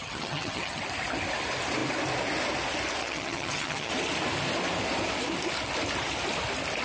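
Shallow seawater washing at the shoreline as a steady rush that swells to a peak about halfway through and then eases off.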